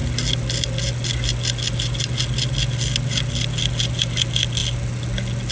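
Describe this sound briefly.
Monarch caterpillar chewing a milkweed leaf.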